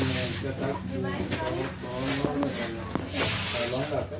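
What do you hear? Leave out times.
A voice talking.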